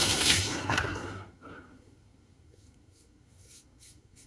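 Tap water running into a bathroom sink, stopping about one and a half seconds in. Then a quick run of short, scratchy strokes from a Karve Christopher Bradley aluminium safety razor cutting stubble on the cheek.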